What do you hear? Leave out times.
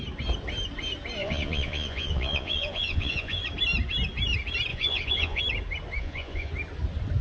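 Osprey calling.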